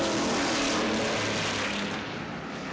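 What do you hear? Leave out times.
Stock car engine noise.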